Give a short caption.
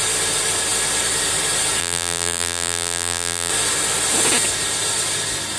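Steady hiss with a strong high-pitched edge.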